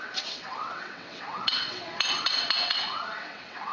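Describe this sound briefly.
Light metallic clinks and taps of a steel tool against the aluminium body of a VE diesel injection pump as the vane-pump housing is turned into line with its locating holes. Irregular.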